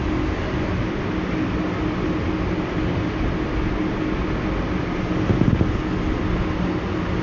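Steady low background hum of room noise, with one brief bump a little before five and a half seconds in.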